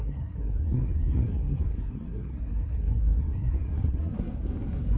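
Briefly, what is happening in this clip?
Manchester Metrolink tram running along the track: a steady low rumble of wheels on rail.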